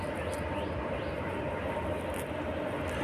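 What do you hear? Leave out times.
Train passing by: a steady, unbroken rumble of wheels on rails.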